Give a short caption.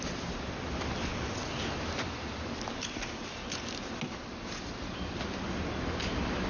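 Footsteps pushing through forest undergrowth.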